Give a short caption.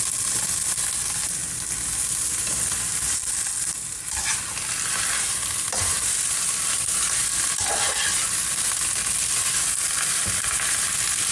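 Green leaves and dried red chillies sizzling as they stir-fry in a non-stick wok: a steady frying hiss with scattered scrapes and taps of the spatula against the pan.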